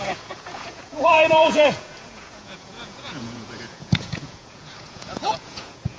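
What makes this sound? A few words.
football kick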